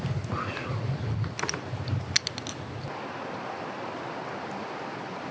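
Outdoor ambience with wind rumbling on the microphone and a few light, ringing metallic clinks about two seconds in. After about three seconds the rumble drops away to a steady, thinner outdoor hiss.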